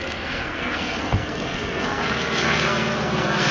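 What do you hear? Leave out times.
Focke-Wulf Fw 44 J Stieglitz biplane's Siemens-Halske Sh 14 seven-cylinder radial engine and propeller running in flight.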